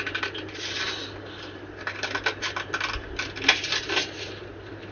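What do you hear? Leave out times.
Scissors cutting through thin white card: faint runs of quick snips and crunches in bursts, with short pauses between them.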